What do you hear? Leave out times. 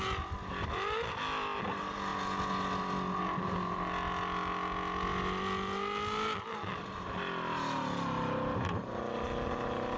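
Ferrari F430's 4.3-litre V8, fitted with a new X-pipe exhaust, running hard on a track. Its pitch climbs and falls repeatedly, with sharp breaks as it shifts gears.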